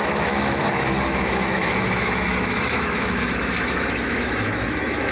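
Propeller aircraft engines of a four-plane classic formation (one twin-engine plane and three smaller single-engine ones) droning overhead, several engine tones blending, easing a little in level in the second half.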